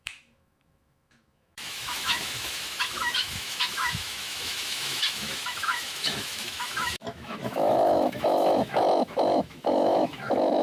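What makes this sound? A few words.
chicken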